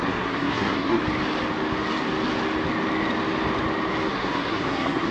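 Wind on the microphone and road noise from an electric motorbike riding at a steady speed, with a steady hum running underneath.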